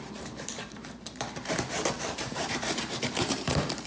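Cardboard shipping box being opened by hand: the flaps and packing tape scrape and rustle in a run of short scratchy strokes, with one louder knock a little before the end.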